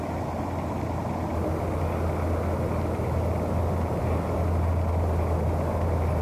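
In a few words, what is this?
vehicle engine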